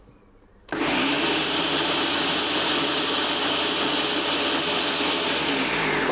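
Ninja Smart Screen Blender motor starts abruptly about half a second in and runs steadily, blending mayonnaise with bacon for a final burst. It then switches off and winds down with a falling pitch near the end.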